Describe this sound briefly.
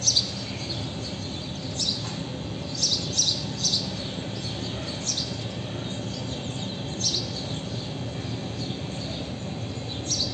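Small birds chirping: short, high chirps, some single and some in quick runs of several, over a steady low background noise.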